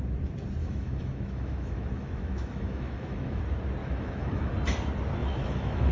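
A low, steady rumble, with a sharp click about five seconds in.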